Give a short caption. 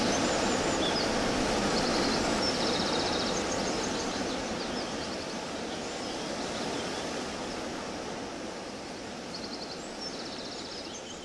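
Outdoor nature ambience: a steady rushing hiss with small birds chirping and trilling now and then, slowly fading out.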